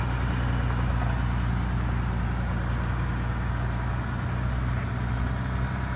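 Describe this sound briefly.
International 3688 tractor's diesel engine running steadily as the tractor is driven slowly.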